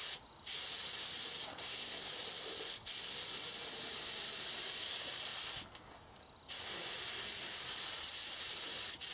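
Neiko 3.0 gravity-feed spray gun hissing with compressed air as it sprays thick high-build polyester primer. The hiss runs in passes that stop briefly several times, with a longer pause about five and a half seconds in.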